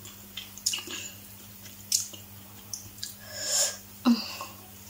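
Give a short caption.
A person chewing and biting a mouthful of stir-fried instant noodles with vegetables close to the microphone.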